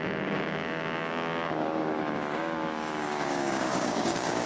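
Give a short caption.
Several 150cc racing kart engines running hard as karts pass one after another on a dirt track. Their overlapping pitches climb and fall with the throttle, over a steady loud drone.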